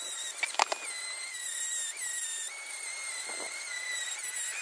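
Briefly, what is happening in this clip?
Dremel rotary tool running at mid speed, its bit grinding rust off a brake caliper bracket's hardware seats. A steady high whine that wavers slightly in pitch as it bears on the metal.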